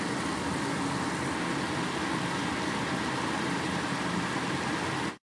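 Steady stove noise of a wok simmering a soy-sauce gravy with tempeh, green beans and tofu as the sauce cooks down. It stops abruptly near the end.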